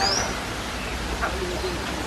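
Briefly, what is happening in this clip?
Bird chirping: short, high notes that sweep upward, in quick runs of two to four.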